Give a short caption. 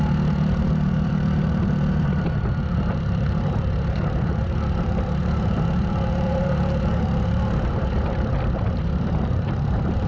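Yamaha Grizzly 700 ATV's single-cylinder engine running under way on a trail.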